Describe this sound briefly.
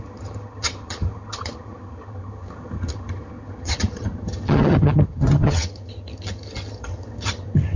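Scattered light clicks and taps over a faint steady hum.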